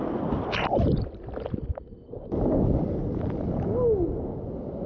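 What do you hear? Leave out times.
Rushing river rapids heard muffled through an action camera's waterproof housing, gurgling and sloshing as the kayak runs whitewater and the camera goes under.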